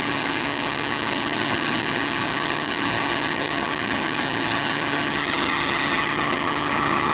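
Small gasoline engine of a power sprayer running steadily, with the hiss of the spray wand's jet. The hiss grows stronger a little past halfway.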